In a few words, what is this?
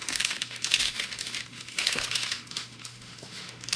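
packaging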